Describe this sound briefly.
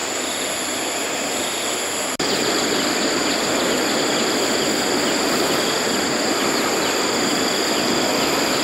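Steady chorus of insects: several high, even trilling tones over a soft background hiss.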